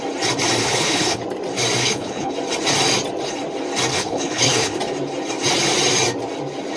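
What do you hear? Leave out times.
Starter motor cranking an engine over on its flex-plate ring gear without it firing: a continuous rasping, grinding noise that pulses unevenly.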